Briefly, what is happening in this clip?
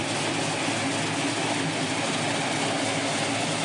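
QX-608 brush-roller potato peeling and washing machine running: a steady mechanical drone from its 0.75 kW motor and six rotating brush rollers, mixed with potatoes tumbling and knocking over the brushes under a water spray.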